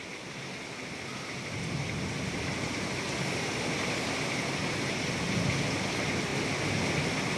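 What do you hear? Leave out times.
Heavy wind-driven thunderstorm rain pouring down.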